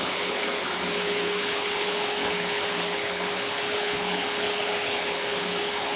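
Riccar bagged upright vacuum cleaner running steadily with a constant motor tone as it is pushed over carpet.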